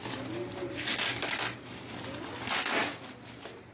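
Plastic courier mailer bag being torn open and rustled by hand, in two loud bursts: about a second in and again near three seconds.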